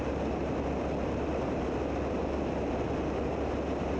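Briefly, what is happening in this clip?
Tecnam P92 light aircraft's piston engine and propeller running at a steady setting: a constant loud drone that holds unchanged throughout.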